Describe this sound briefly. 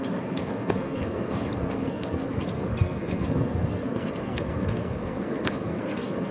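Hands pressing and smoothing soft, sticky bread dough in a foil-lined baking tin: quiet handling noises with faint crinkling of the aluminium foil over a steady background hiss, and a couple of light clicks.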